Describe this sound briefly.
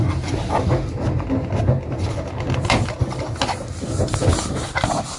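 Handling noise of a phone and a small UV curing lamp being set up on a table: light rubbing and scattered small clicks and taps.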